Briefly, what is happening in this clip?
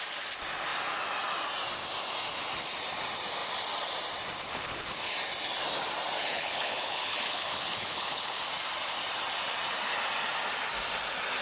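Oxy-fuel torch burning with a loud, steady hiss while bearings are torched off a dozer final-drive part.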